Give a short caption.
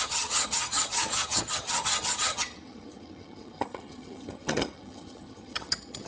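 Hand hacksaw cutting a thin metal rod clamped in a bench vise.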